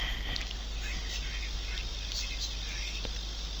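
A few faint computer keyboard keystrokes, the end of a typed formula, over a low steady hiss.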